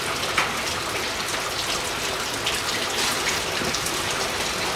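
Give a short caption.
Steady rain falling: an even hiss with scattered drops ticking.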